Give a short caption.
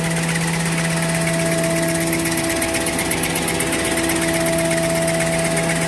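A 10-lane facial tissue folding machine running: a loud, steady mechanical hum held at one pitch with its overtones.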